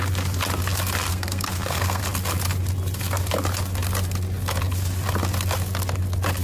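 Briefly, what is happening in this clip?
Dry, dusty, gritty chunks crushed and crumbled by hand, with irregular crunching and crackling and loose grit pouring into a plastic tub.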